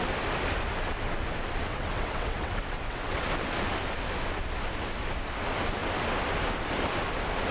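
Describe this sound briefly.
Small waves breaking on a shallow shore: a continuous rush of surf that swells and eases, with wind rumbling on the microphone.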